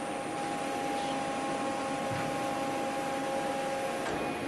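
CNC metal-processing machine running with a steady mechanical hum and whine, a few faint ticks, and one sharp metallic clunk about four seconds in.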